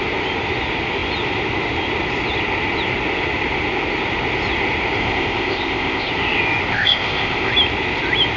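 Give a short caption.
Steady outdoor background hiss.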